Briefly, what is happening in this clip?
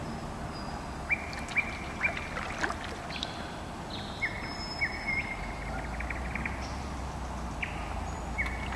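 A songbird singing repeated phrases of short high notes and fast trains of rapid notes, with kayak paddle strokes splashing and dripping water now and then.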